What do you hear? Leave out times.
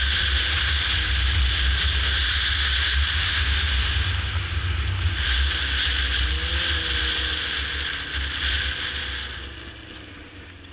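Yamaha snowmobile running at speed along the trail, engine and track loud.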